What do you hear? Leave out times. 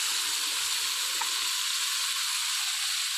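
Chopped carrots, cauliflower and potatoes sizzling steadily in hot oil and masala in a frying pan, just after being added.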